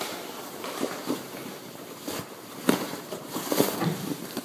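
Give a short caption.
Cloth diapers rustling and shifting as they are tipped from a fabric pail liner into a clothes dryer drum, with scattered knocks and clicks.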